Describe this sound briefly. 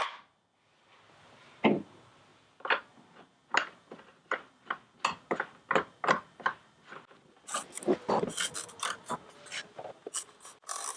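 Beretta A400 xCel semi-automatic shotgun being reassembled by hand: metal parts clicking, knocking and scraping as the barrel and forend are fitted back on.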